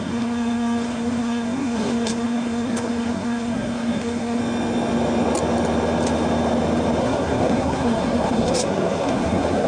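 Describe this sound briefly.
Steady hum of a running air-conditioning condensing unit, with a few light clicks of a screwdriver on the metal contactor parts.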